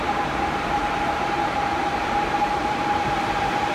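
FGC Series 213 electric commuter train pulling slowly into an underground station platform: the running rumble of the train with a steady high whine over it.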